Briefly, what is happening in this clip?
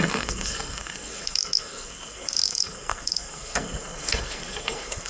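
Steady high-pitched buzzing of a forest insect chorus, with scattered clicks and short rustles of handling and movement through dry leaves.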